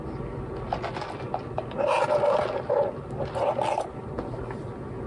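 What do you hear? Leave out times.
Drink sipped through a plastic straw from an iced cold cup. A few light clicks come first.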